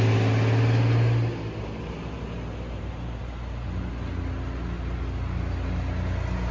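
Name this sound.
tractor engine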